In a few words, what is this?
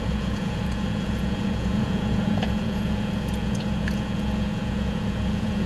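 garbage truck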